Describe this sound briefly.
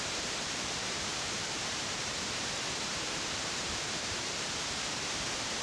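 Steady hiss of background noise with no distinct sounds standing out.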